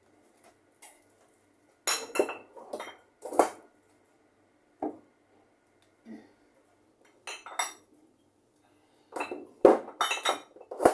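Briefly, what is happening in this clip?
Jars and bottles knocking and clinking together as they are picked up and moved about on a kitchen shelf, in irregular clusters of sharp clinks.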